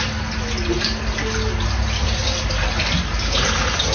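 Kitchen faucet running into the sink, water splashing over a large piece of pork being rinsed to wash the blood out.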